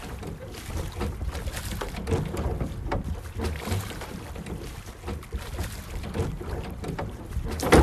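Rowboat oars dipping and pulling through the water, with irregular splashes and a low steady rumble of water and wind. Near the end the oar splashes come louder and closer.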